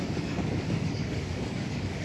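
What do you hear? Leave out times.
Open-top freight wagons of a goods train rolling past close by: a steady rumble of steel wheels on rail, with repeated clicks and clatter as the wheels cross the rail joints.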